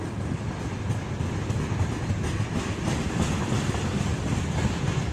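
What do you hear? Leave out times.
Freight train wagons rolling past, their wheels clattering over the rail joints.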